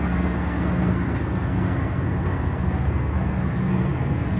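Pakistan Railways container freight train rolling past close by: a steady rumble of wagons on the rails with a low hum underneath.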